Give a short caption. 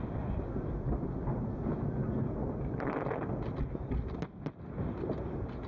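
Fireworks display: aerial shells bursting one after another in a dense, continuous rumble of booms, with sharp cracks standing out a few times.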